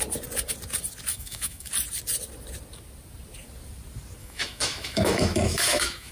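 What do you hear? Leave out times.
Phillips screwdriver working the small screws out of a removed motorcycle ignition switch's plastic housing: faint scattered clicks and handling scrapes.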